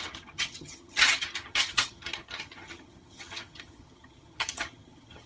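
A quick run of short clicks and scrapes in the first two seconds, then a couple more near the end.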